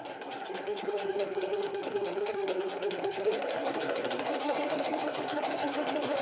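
Singer Heavy Duty electric sewing machine stitching through paper. It speeds up over the first second, then runs steadily with a rapid, even stitch clatter over the motor's whine, which climbs in pitch a little past halfway as the machine goes faster.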